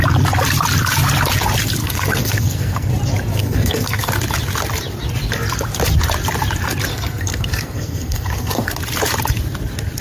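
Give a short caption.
Hands crumbling and squeezing a lump of dry red dirt into a tub of muddy water. Many small splashes and sloshes are heard as pieces and hands drop into the slurry and stir it.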